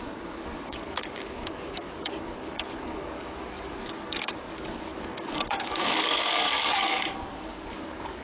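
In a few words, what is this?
sewing machine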